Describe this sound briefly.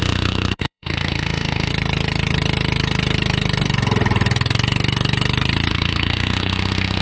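Outrigger boat's engine running steadily at speed under a loud rush of water spray and wind.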